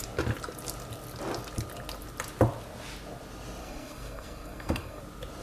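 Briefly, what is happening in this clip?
A raw chicken being coated with a mustard paste in a glass baking dish: quiet wet squishing and handling sounds, with scattered short knocks and clinks against the dish.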